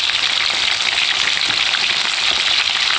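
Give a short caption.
Peeled shrimp frying in hot cooking oil: a steady, loud sizzle.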